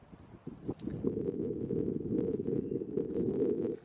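Wind buffeting the microphone: a steady low rumble that starts about a second in, with a few faint clicks over it.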